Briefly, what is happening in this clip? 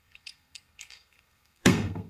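Metal clinks and knocks of tools and engine parts being handled on a cylinder head during camshaft fitting.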